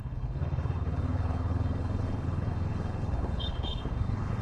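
Honda CB500X parallel-twin motorcycle engine running steadily while riding, with wind rush on the microphone. The engine note changes about three seconds in, and two short high beeps sound shortly before the end.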